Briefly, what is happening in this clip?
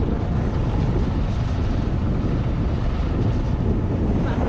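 Steady wind rush on the microphone of a moving motorcycle, with the bike's engine and road noise underneath.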